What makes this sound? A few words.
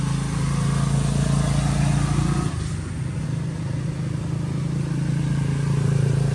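engine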